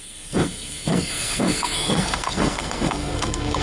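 Steam locomotive's exhaust chuffing, the beats coming faster as it starts away, with a few light metallic clicks in the second half.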